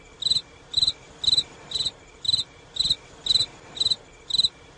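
Cricket chirping in a steady rhythm, about two short high chirps a second.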